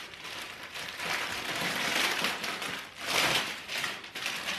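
Plastic packaging crinkling and rustling as a wrapped pair of cushion covers is handled and opened by hand, growing louder twice.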